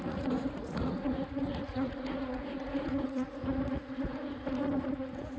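Africanized honey bees buzzing in a mass around an open hive, a dense, steady hum that holds its pitch. Scattered light clicks and knocks sound over it.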